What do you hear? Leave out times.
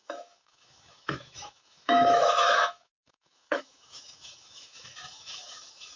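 Wooden spoon knocking and scraping against a cast-iron pot as ground beef is stirred.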